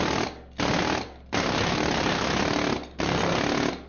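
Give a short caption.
Pneumatic air hammer with a pointed chisel bit hammering on the silicone lens of an LED off-road light.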